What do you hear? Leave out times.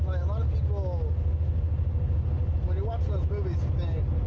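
Steady low drone of a truck's diesel engine and tyre noise heard inside the cab at highway speed.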